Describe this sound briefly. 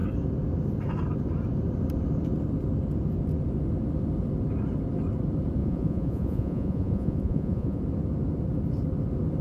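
Steady cabin noise of an Airbus A320 in flight, heard from a window seat: the low drone of the engines and airflow at a constant level, with a steady hum running through it.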